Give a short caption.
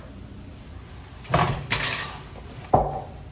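A spatula knocking and scraping against a nonstick skillet while breaking up and stirring browning ground meat.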